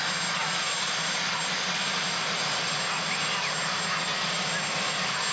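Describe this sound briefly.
Marine One, a Sikorsky VH-3D Sea King helicopter, running its turbine engines on the ground: a steady rushing noise with a thin high whine over it.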